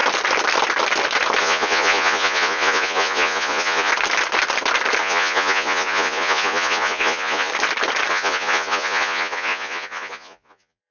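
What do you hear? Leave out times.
A crowd applauding, a dense patter of many hands clapping.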